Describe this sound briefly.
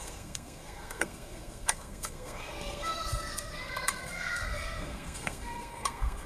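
Hard plastic parts clicking and knocking as spray-nozzle arms are pushed into a plastic hub and the assembly is set onto the humidifier's outlet: scattered sharp clicks.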